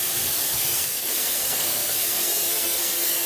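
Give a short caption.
Pressure-washer wand spraying a high-pressure water jet over the sheet-metal ceiling, walls and floor inside an old bus: a steady hiss of spray.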